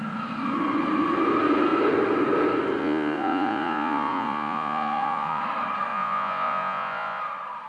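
A soft sustained drone of several tones that waver slowly in pitch over a low hum, swelling about half a second in and fading out near the end.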